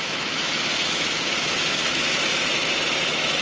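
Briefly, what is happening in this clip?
Miniature park train's locomotive running steadily as it travels past.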